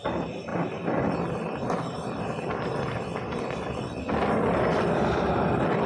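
Oxy-acetylene welding torch flame running steadily, with a rushing hiss, as it fusion-welds copper sheet. It gets louder about halfway through.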